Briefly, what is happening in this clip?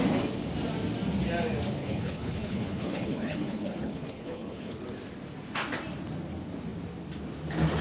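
Indistinct voices of people close by, over a low rumble, broken by a few sharp knocks.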